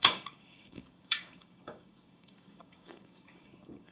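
Aluminium Coca-Cola cans being opened: sharp snaps of the pull tabs, the loudest about a quarter second in and another a second later with a brief fizz, followed by faint ticks of handling.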